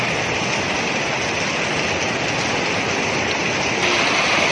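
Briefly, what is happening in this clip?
Fast river water rushing over rocks in white-water rapids, a steady even rush.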